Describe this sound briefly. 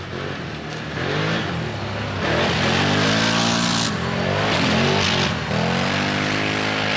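ATV engines revving hard in about five surges, each climbing and falling in pitch, as quad bikes pull away over rough ground.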